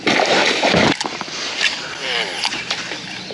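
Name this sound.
water splash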